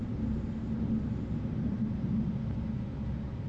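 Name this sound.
train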